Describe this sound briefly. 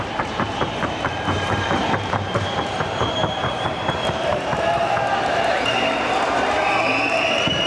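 Hoofbeats of a Colombian trote y galope horse trotting on a wooden sounding board: a fast, even, clattering rhythm that runs on without a break.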